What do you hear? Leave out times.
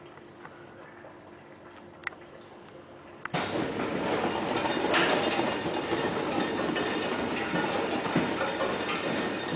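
Ice vending machine dispensing: a faint machine hum.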